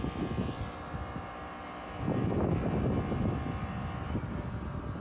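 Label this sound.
wind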